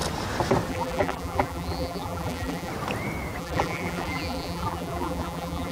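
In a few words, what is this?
fishing tackle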